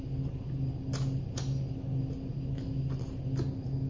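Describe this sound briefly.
Scattered faint mouth clicks and lip smacks at irregular intervals from a person with a burning mouth, over a steady low hum.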